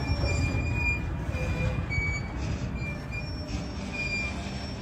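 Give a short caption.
Freight train's brakes squealing as it slows to a stop: a string of short, high-pitched squeals over the low rumble of the rolling cars.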